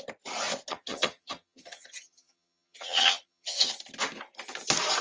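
Cardstock being cut on a sliding-blade paper trimmer and handled on its base: a series of short, dry scraping sounds as the blade carriage runs along the rail and the card is shifted.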